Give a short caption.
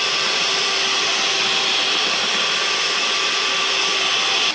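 Electric mixer with twin beaters running steadily, whipping egg whites to stiff peaks.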